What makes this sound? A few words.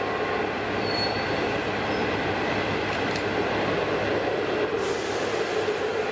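passenger train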